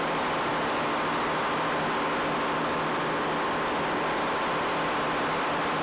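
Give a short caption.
Detroit Diesel 6-71 two-stroke inline-six diesel running steadily and loudly, shortly after a cold start made without ether.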